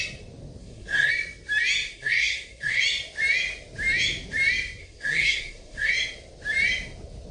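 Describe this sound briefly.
Golden pheasant calling: a long run of short, harsh, raspy notes.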